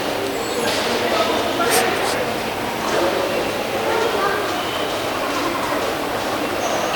Soundscapes > Indoors
Shopping Mall
Old recording, made probably with phone, while shopping at the mall, most likely around February 2015 You can hear supermarket, the mall hallway and underground parkig lot sounds. Some highlights: #2:00 Supermarket PA, then some mic distortion #3:00 Waiting in line, then buying #5:20 Packing #6:00 Leaving supermarket, then mall hallway #6:40 Escalator ride to the underground parking lot
hall, shopping, mall